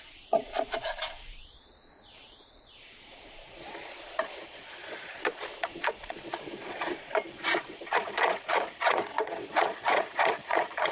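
Cleaver chopping garlic cloves on a wooden cutting board. A scrape and a few knocks near the start, then single strokes, then steady chopping at about three strokes a second from about seven seconds in. After a short pause near the end comes a faster run.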